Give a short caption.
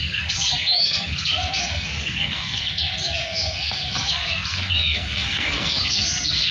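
Many small birds chirping and twittering continuously in an overlapping chorus, with a low rumble underneath.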